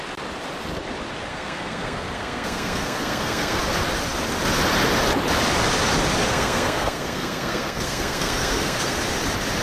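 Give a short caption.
Whitewater rapids of a creek in high release flow rushing around a kayak, heard close from the boat with wind buffeting the microphone.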